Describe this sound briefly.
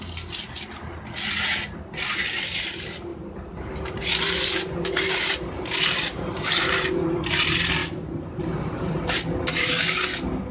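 Flat hand scraper dragged again and again across a perforated chalk mould plate, levelling wet chalk slurry into the holes.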